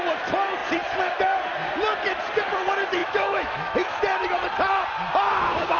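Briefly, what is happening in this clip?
Wrestling arena crowd noise: many voices shouting and cheering, with a few sharp knocks now and then.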